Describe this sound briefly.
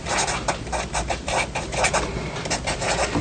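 Felt-tip marker scratching across paper in quick runs of short strokes as words are written by hand, with brief pauses between words.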